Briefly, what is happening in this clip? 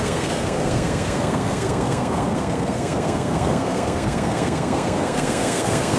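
Sea surf breaking and washing against shoreline rocks, a continuous rushing wash whose hiss swells a couple of times, with wind buffeting the microphone.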